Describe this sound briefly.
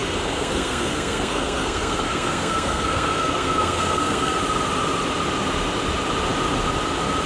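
R179 subway car heard from inside while running.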